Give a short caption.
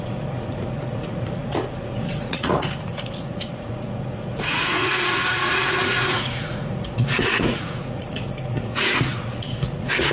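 Hand tools and small parts clicking and knocking against a monitor's sheet-metal chassis and circuit boards while its power-supply board is being refitted.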